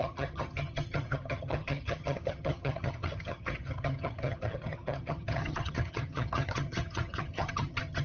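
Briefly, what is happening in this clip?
Wire whisk beating eggs in a plastic mixing bowl.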